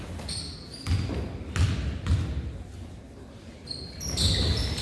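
A basketball bouncing on a gym floor a few times during a game, then short high squeaks of sneakers on the court near the end.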